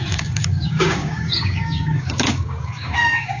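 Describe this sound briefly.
Several sharp clicks and knocks.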